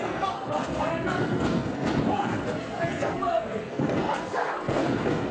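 A string of thuds from wrestlers striking each other and landing on the wrestling ring, over shouting and chatter from the crowd.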